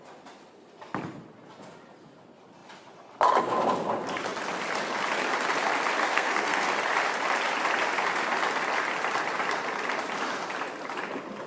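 Bowling ball crashing into the pins for a strike, a sudden loud clatter about three seconds in. The crowd's applause follows at once and slowly dies down near the end.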